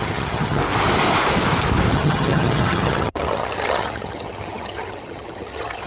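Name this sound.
waves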